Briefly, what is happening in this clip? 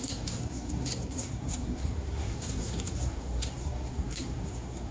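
Round cardboard game tokens clicking together as they are handled in the hand.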